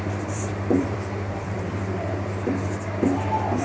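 Marker pen writing on a whiteboard: faint scratchy strokes and a brief squeak, heard over a steady low electrical hum.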